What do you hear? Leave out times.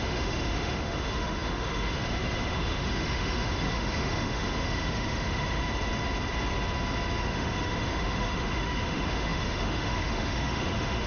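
UH-60 Black Hawk helicopter in steady cruising flight, heard from inside the cabin with the side door open: a loud, unbroken rumble of the twin turbine engines and rotor, with a constant high whine over it.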